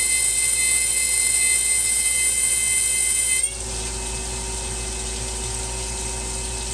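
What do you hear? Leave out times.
Cubic GTV-42 CNC lathe running under flood coolant while turning stainless steel stock.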